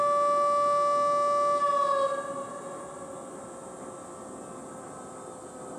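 A long, loud horn blast with one steady pitch, already sounding at the start. About one and a half seconds in it sags slightly in pitch and stops, and its echo fades across the harbour water.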